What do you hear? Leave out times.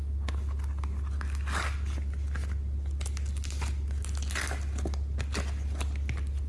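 Hands handling plastic containers and slime.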